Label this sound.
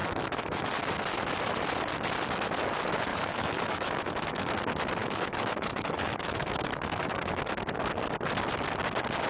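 pickup truck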